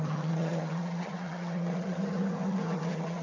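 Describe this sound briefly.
Toyota Tacoma pickup's engine under throttle while doing donuts, tyres spinning in snow.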